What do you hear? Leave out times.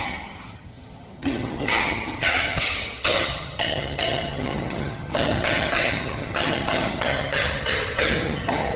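Steady hammering.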